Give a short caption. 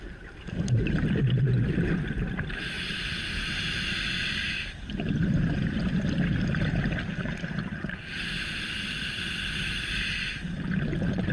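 Scuba diver breathing through a regulator underwater.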